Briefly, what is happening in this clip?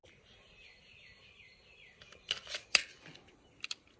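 Glock 43 9mm pistol being loaded: sharp metallic clicks.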